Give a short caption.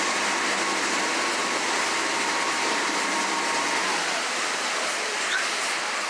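Powerboat underway on open water: a steady rush of wind and water noise.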